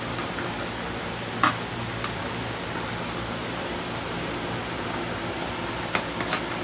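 Metal spoon stirring cheese sauce in an aluminium canteen cup, clicking against the cup a few times, over a steady hiss from the simmering pot on its hand-sanitizer-gel flame.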